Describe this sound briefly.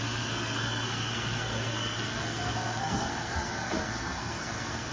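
JR West 521 series electric train pulling away and accelerating.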